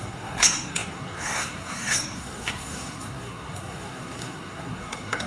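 Metal tools clinking and scraping against a Mazda 12A rotary engine as a wrench and bar are fitted onto its front pulley bolt: a few sharp clinks in the first three seconds, the loudest about a second in, then lighter ticks near the end.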